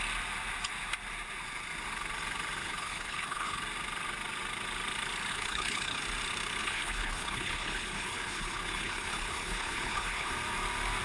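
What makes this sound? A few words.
kart engine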